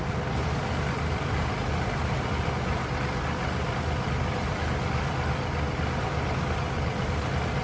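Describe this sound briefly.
A boat's engine running with a steady low drone under a wash of noise.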